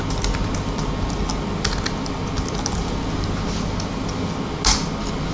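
Typing on a computer keyboard: scattered faint key clicks, with one louder click about four and a half seconds in.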